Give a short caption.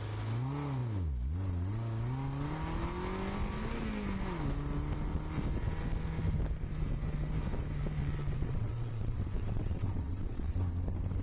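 A Toyota MR2 Spyder's mid-mounted 1.8-litre four-cylinder engine driven hard in an autocross run, heard loud from the open cockpit.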